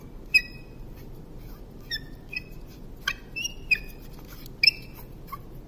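A string of about a dozen short, high squeaks, irregularly spaced, over a faint steady background hum.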